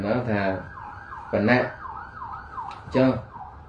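A man's voice reading aloud in short phrases, with a siren in the background: a quick rising-and-falling yelp, about four to five cycles a second, heard most clearly between the phrases in the middle.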